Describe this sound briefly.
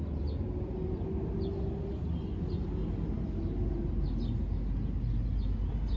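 Outdoor background.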